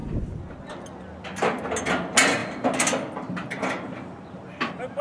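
Short shouts and sharp metallic bangs around a steel horse-racing starting gate while horses are held in the stalls, coming in a quick string from about one and a half seconds in.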